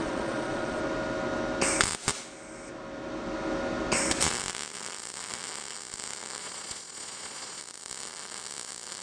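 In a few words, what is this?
MIG welder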